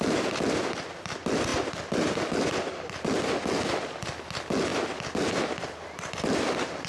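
A 100-shot fireworks cake firing in rapid succession: a sharp bang about twice a second from its red dahlia shots, with smaller sharp pops between them from the blue and white strobe mines.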